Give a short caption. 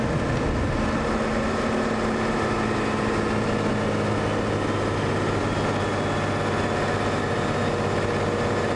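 Pickup truck's turbo-diesel engine with compound turbos, heard from inside the cab, running steadily while towing a trailer.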